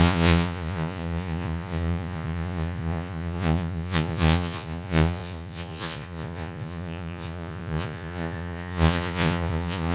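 Engine of a small motor vehicle running steadily while driving, heard from on board, with occasional knocks and rattles from the ride.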